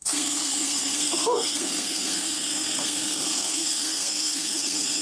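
Aerosol deodorant can spraying in one long, steady hiss.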